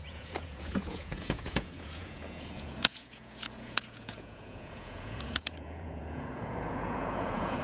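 A car driving past on the road, its engine and tyre noise rising to a peak near the end and then easing. Sharp clicks and knocks from the handheld camera being moved run through the first two-thirds.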